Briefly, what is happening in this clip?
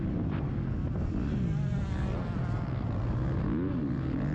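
Motocross bike engine heard close from onboard, revving up and down as the rider accelerates, shifts and eases off through the track's turns.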